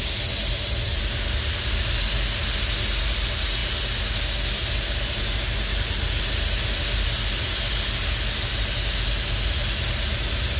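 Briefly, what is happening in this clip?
Compressed-air paint spray guns hissing steadily as a coach bus is sprayed in a paint booth, over a steady low rumble.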